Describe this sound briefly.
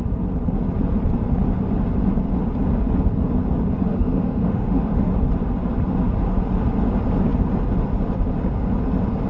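Wind rushing over an action camera's microphone on a road bike riding at about 30 mph, a steady, heavy roar.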